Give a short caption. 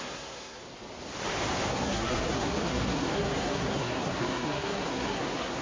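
Ocean waves breaking on a shore: a continuous wash of surf.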